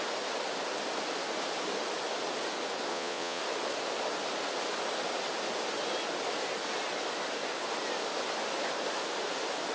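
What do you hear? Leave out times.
Rapids of an artificial whitewater slalom channel rushing steadily, an even, unbroken noise of churning water.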